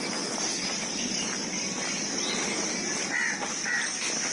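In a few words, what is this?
park ambience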